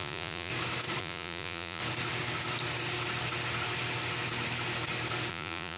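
Potato-filled maida pastry patties deep-frying in hot oil in a kadhai: a steady sizzle with scattered small pops, over a steady low hum.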